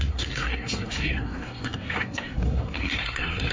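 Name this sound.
budgerigar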